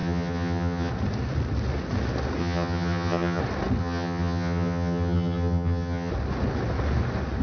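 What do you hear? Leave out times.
Heavy rain pelting a moving car, a steady hiss over the constant low rumble of the car and the road.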